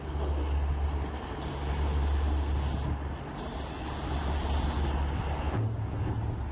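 Express passenger train rolling away into the distance, a steady low rumble of wheels on track, with wind buffeting the microphone. The sound changes suddenly a little before the end.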